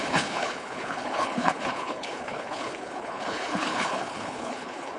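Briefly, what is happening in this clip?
River water sloshing and splashing around a person wading in it, with scattered small splashes over the steady rush of the water.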